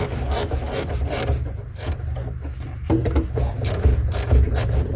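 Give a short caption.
Hands working a power wire and pliers at a car battery terminal: irregular rubbing, scraping and small clicks, over a low steady hum.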